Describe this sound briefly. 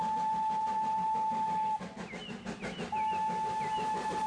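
Steam locomotive whistle, on an engine dressed as Thomas the Tank Engine, blowing two long steady blasts.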